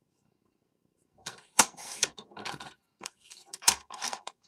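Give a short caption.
Patterned paper being handled and trimmed on a Fiskars sliding-blade paper trimmer.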